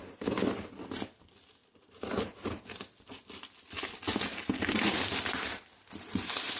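Black plastic parcel wrapping crinkling and tearing as it is pulled off a cardboard box, with a folding knife blade slitting the packing tape; irregular rustles and scrapes, busiest in the second half.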